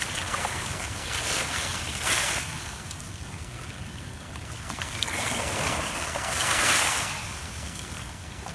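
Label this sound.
lake waves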